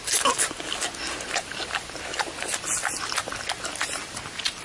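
Close-up chewing of ripe jackfruit flesh: wet mouth smacks and lip clicks, about three a second, with a louder bite-and-smack at the start.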